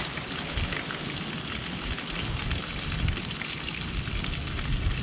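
Wind on an action camera's microphone: a steady hiss with uneven low rumbling from gusts.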